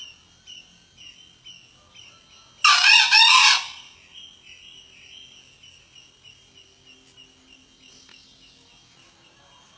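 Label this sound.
junglefowl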